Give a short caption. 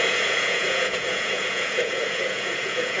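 Steady hiss of FM receiver static with no programme audio, as the emergency alert broadcast cuts off and the receiver hears only noise.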